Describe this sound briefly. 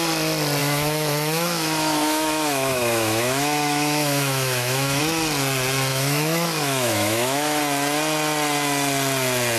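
Two-stroke chainsaw running at high revs and cutting up a fallen pine tree.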